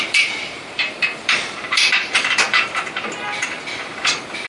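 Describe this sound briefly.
Steel parts of a walk-behind paddy reaper clanking and clicking irregularly as they are fitted together by hand.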